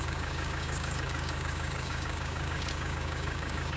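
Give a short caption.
Vehicle engine idling steadily, with a few short knocks or clicks over it.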